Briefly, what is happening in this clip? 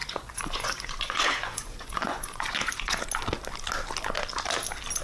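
Siberian husky chewing something close to the microphone: a run of irregular crunches and mouth clicks.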